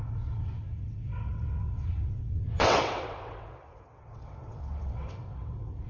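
A single gunshot from a Taurus 605 snub-nose .357 Magnum revolver, a sharp report a little under three seconds in that echoes and dies away over about a second.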